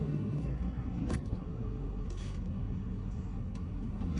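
Komatsu WA270 wheel loader running under load while plowing snow: a steady low engine and drivetrain rumble with the plow scraping along, and a sharp knock about a second in and another near the end.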